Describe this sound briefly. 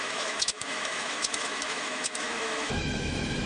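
Masking tape being pulled, torn and pressed on around a car headlight.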